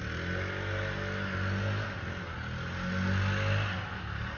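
A motor vehicle engine running steadily, growing louder about three seconds in and then fading.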